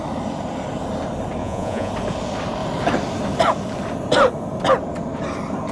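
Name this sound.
frying pan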